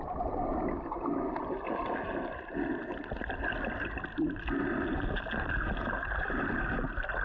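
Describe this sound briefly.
Muffled underwater sound picked up by an action camera in its housing while free diving.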